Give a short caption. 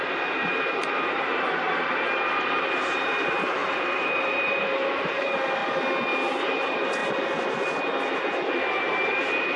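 Diesel construction machinery running steadily during concrete pouring, the concrete pump and truck mixer on a work barge: a continuous engine drone with held whining tones.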